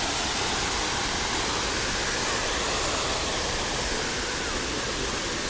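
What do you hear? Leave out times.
A waterfall's steady rush of falling water, an even hiss with no breaks.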